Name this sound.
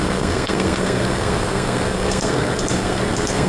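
computer keyboard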